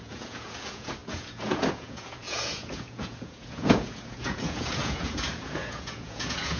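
Bedding and mattress sounds as two people move onto a bed: a few soft swishes of covers, a single thump about three and a half seconds in, then rustling as a blanket is pulled over.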